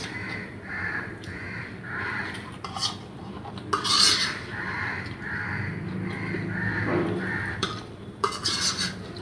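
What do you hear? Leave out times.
A metal fork scraping and clinking against a plastic plate as the last noodles are scooped up, many short clicks and scrapes at irregular intervals, with chewing between them.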